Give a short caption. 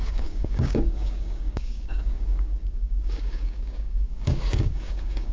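Paper towel rustling and crinkling as thick grease is wiped off the inside of a demolition hammer's cast housing, with a few light knocks of the metal parts being handled.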